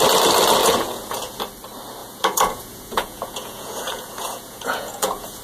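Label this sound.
sewing machine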